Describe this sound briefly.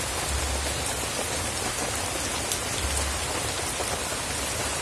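Small open wood fire under a pot of boiling arrowroot: a steady hissing with an occasional sharp crackle from the burning wood.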